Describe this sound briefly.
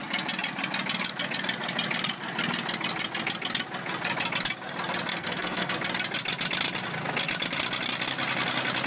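BM Volvo 320 Buster tractor engine on a cold start.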